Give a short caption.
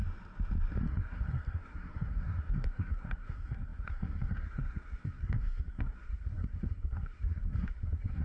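Wind buffeting the microphone of a handlebar-mounted action camera on a moving bicycle: an uneven low rumble that rises and falls constantly, with a few sharp clicks.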